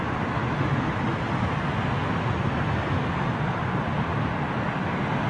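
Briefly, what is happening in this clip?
British Airways Boeing 787 Dreamliner's Rolls-Royce Trent 1000 jet engines at takeoff power during the takeoff roll.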